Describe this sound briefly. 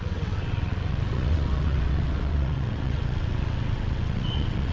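Road traffic: cars running past in the street, a steady low rumble with dense noise above it.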